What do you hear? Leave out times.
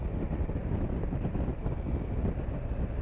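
Riding at speed on a BMW R1200GS.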